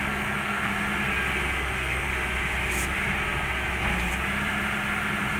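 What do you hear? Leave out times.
Heavy diesel engine idling steadily with a low hum.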